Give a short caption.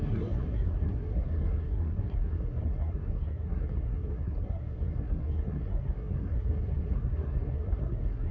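Steady low rumble of a car's engine and tyres at road speed, heard from inside the cabin.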